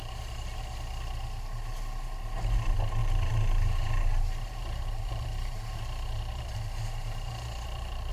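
Sportfishing boat's engines running, a steady low rumble that swells louder for about two seconds near the middle.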